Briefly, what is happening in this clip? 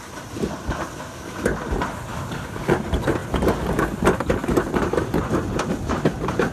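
Sled rattling and rumbling down a concrete slide chute: a dense clatter of small knocks over a rushing noise, growing steadily louder through the ride.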